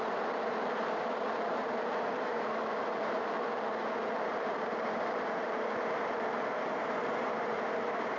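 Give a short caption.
MTR metro train running at speed through a tunnel, heard from inside the car: a loud, steady running noise of wheels on rail and motors, with a constant drone of held pitches that does not change.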